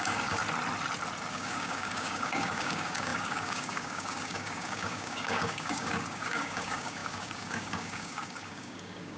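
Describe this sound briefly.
Korean spicy chicken stew boiling in a pot, with a steady bubbling hiss and scattered pops.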